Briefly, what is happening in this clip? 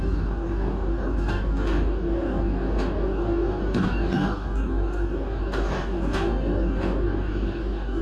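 Passenger train running with a steady rumble.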